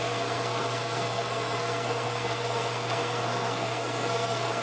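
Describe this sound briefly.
Metal lathe running at a steady speed while boring out the bore of a 6061 aluminium pulley blank: a constant motor hum and whine over cutting noise.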